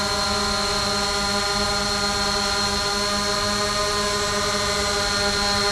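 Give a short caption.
ZLL SG-906 brushless quadcopter hovering, its propellers giving a steady, even buzzing hum with a thin high whine over it.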